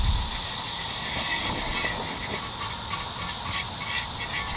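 Silicone oil brush scrubbed back and forth over a griddle to spread cooking oil, in quick, even strokes about three a second starting about one and a half seconds in. Under it is a steady high insect hiss that fades away.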